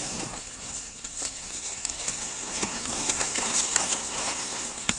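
Live murrel (snakehead) fish wriggling and slapping against one another and on crushed ice: a dense crackling patter of small clicks and knocks, with a netting basket of fish being lifted out of the pile.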